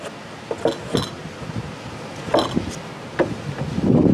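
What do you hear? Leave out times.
Clinks and knocks of a glass bottle being set into a wooden screen-printing jig and the screen frame being lowered onto it.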